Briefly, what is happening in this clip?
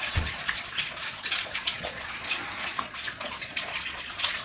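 A litter of American Staffordshire Terrier puppies eating soaked kibble together from one round metal pan: a dense, continuous patter of wet lapping, smacking and chewing, with scattered sharper clicks.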